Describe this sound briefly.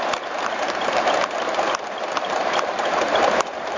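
Large stadium crowd applauding, a dense clatter of clapping that swells and drops back several times.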